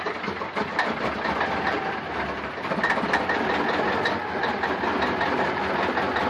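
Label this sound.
diesel engine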